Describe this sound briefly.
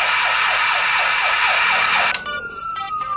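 Television static.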